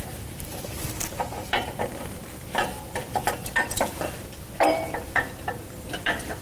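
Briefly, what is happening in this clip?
Irregular metal clicks and knocks of a load cell linkage being handled and seated on its pivot in a Case IH 2000 Series planter row unit.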